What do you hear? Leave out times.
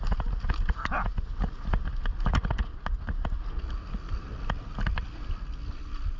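Loose handlebar-mounted GoPro rattling and knocking as the mountain bike rides down a dirt trail: many irregular sharp clicks over a low rumble.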